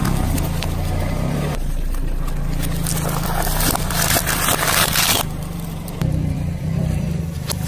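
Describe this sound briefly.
A car tyre rolling slowly over small objects on asphalt, crushing drink cartons and other soft and crunchy items with crackling, scraping and popping, over the steady low hum of the car's engine.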